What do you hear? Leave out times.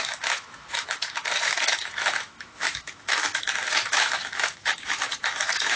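Gan/Rubik's World Championship edition 3x3 speed cube being turned fast, a dense run of plastic clicks and clacks with short pauses.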